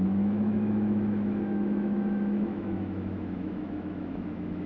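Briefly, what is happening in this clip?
Vehicle engine revving: its note climbs, falls away, climbs again and holds.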